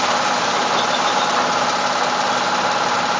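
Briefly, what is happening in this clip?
TEPO-AUTO TP901 tunnel car wash machine running: a steady mechanical hum with a constant whine over a hiss of water spray.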